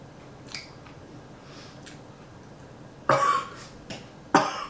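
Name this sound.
cough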